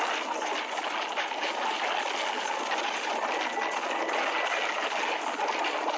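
Steady rush of wind and road noise from a Kawasaki ZX-14R sport motorcycle cruising at highway speed, picked up by a camera mounted on the bike. The engine is faint underneath.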